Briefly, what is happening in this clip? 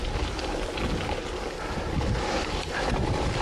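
Wind rushing over the microphone of a cyclist's camera while riding.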